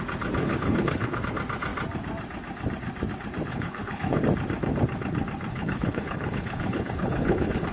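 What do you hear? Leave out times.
Ground-support vehicle engine idling with a fast, even pulse.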